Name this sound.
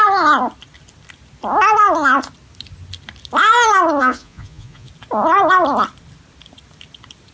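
cat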